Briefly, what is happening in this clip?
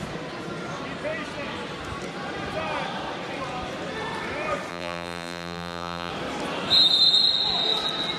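Crowd chatter in a large gymnasium, broken by short referee whistle blasts.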